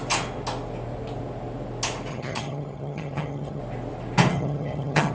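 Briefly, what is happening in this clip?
Light clicks and knocks of screws and a small tool against a steel cabinet top as the top panel is screwed on at the corners.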